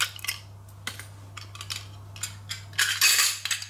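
Small metallic clicks and taps from handling the parts of an opened hard disk drive. About three seconds in comes a louder scraping metal rattle as a platter and its spacer ring are worked off the spindle.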